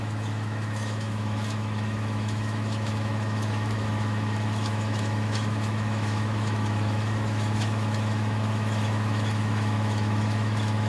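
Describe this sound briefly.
Tractor engine running steadily under load while pulling a field cultivator through worked soil, a strong constant low hum.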